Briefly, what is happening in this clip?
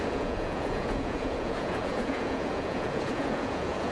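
Steel wheels of a long train of empty tank cars rolling past close by on the rails, a steady loud rolling noise.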